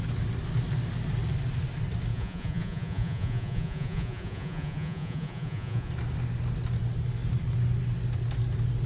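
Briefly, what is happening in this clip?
Bachmann HO scale model train running on the layout track: a steady low motor hum with wheel rumble.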